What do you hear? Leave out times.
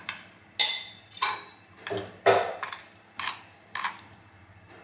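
Spoons clicking and tapping against a ceramic bowl as mashed pumpkin goes into a bowl of liquid.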